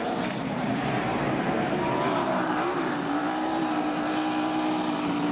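NASCAR Cup car's V8 engine held at high revs in a burnout, rear tyres spinning in clouds of smoke. The pitch wavers up and down for the first few seconds, then holds steady.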